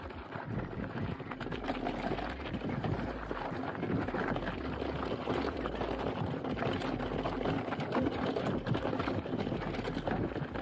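Mountain bike riding fast down a rough dirt and stone trail: tyres crunching over gravel, the bike rattling and clattering over bumps, with wind buffeting the microphone.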